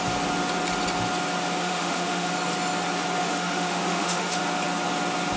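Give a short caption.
Steady machine hum, like a ventilation fan or air-conditioning unit, holding several even tones.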